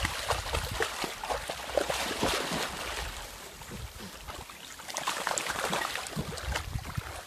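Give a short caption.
A dog wading and swimming in a shallow river, its paddling making irregular splashing and sloshing of water, with the rustle of tall grass at times.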